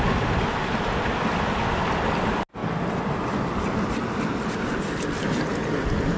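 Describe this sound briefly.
Shallow mountain river running over stones, a steady rushing wash, with some splashing of hands rinsing a fish in the water.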